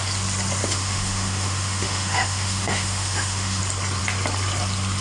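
Sliced green peppers deep-frying in oil in a wok, a steady sizzle, with a few faint clicks of a wire strainer moving in the pan.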